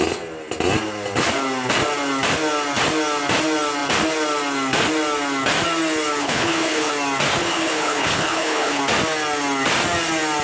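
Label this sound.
motorcycle exhaust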